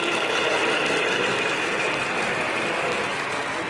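HO-scale model freight train running on track behind an Atlas Dash 8-40C model locomotive: a steady mechanical whirring with rapid small clicks from the drive gears and wheels.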